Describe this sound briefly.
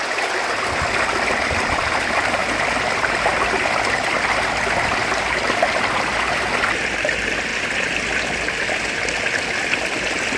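Water running steadily down a small rock cascade into a garden pond, trickling and splashing like a little stream.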